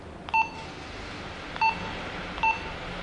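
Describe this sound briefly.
Key-press beeps from Retevis RT33 walkie-talkies as their buttons are pressed to set the channel: five short beeps, all the same pitch, at uneven intervals over a steady hiss.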